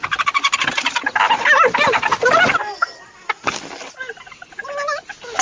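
A flock of chickens squawking and clucking loudly while being caught by hand in their coop, for about three seconds. Then it goes much quieter, with a few faint clucks and a single sharp knock near the end.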